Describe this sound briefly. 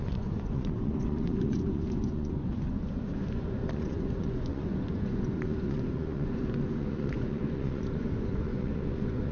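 A steady low mechanical drone with a constant hum, from machinery running without a break. Faint light clicks sound over it now and then.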